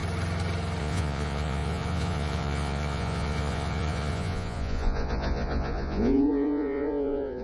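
Old Yanmar diesel tractor engine idling steadily. About four and a half seconds in it runs unevenly under load as the tractor moves onto the loading ramps. Near the end a person's long drawn-out shout rises over the engine and holds for about two seconds.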